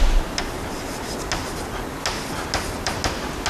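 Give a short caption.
Chalk tapping and scraping on a blackboard as it is written with.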